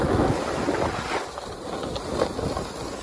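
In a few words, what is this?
snow scraping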